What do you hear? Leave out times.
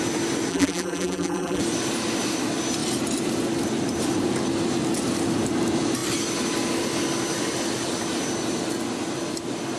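Air blower on a coal-fired brake drum forge running steadily with a constant hum, driving air into the fire to bring the iron up to heat.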